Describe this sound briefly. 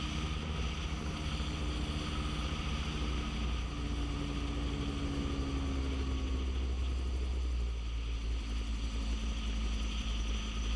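Gyrocopter's engine and pusher propeller running steadily in flight, with wind noise on the outside-mounted microphone.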